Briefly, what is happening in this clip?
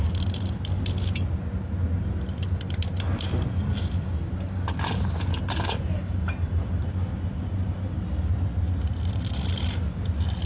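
Small blade scraping a wet slate pencil in quick, irregular short strokes, shaving off soft clay-like flakes, over a steady low hum.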